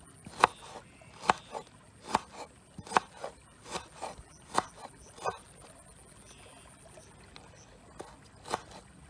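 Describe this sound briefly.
Large knife chopping lemongrass on a wooden cutting board: each stroke is a sharp knock of the blade on the board.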